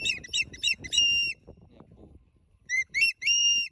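A tame bird of prey calling: a quick run of shrill whistled notes ending in a longer held scream, then after a pause of about a second and a half a fresh series of longer, level screams.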